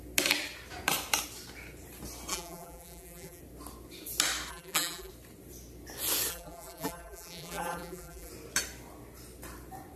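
A metal fork clinking and scraping against ceramic plates in a series of sharp, irregular clinks, with close-up eating noises between them, over a low steady hum.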